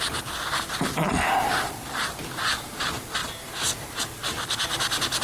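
Foam applicator pad rubbing Crispi waterproofing cream into a leather Hanwag hiking boot, a run of short scratchy strokes, with a louder thump about a second in.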